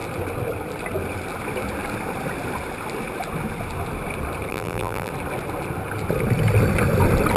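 Muffled underwater sound heard through a camera housing: a scuba diver's exhaled regulator bubbles gurgling, quieter through the middle and swelling again near the end, with a single sharp click just before the end.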